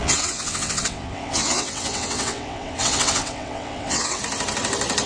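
Cordless impact wrench on a long extension, hammering in four short bursts as it runs down the exhaust manifold bolts on an Isuzu 4HK1 diesel engine.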